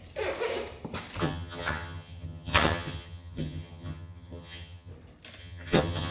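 Boots stepping across a stone flagstone floor and out through a pair of double doors, with clicks and knocks from the doors being handled. The doors are pulled shut with a bang about five and a half seconds in.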